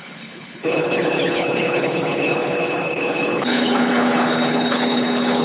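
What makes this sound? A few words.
machinery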